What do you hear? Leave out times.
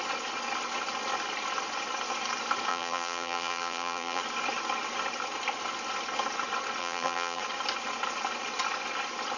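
Pieces of meat frying in shallow oil in a frying pan: a steady sizzle with frequent small pops and crackles.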